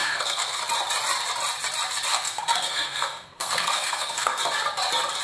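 Metal ladle stirring liquid dressing in a stainless steel pot, scraping and clinking against the sides, with a brief pause a little past halfway.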